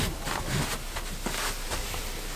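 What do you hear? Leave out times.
Clothing being handled: soft rustling and brushing of knit fabric against a wooden tabletop.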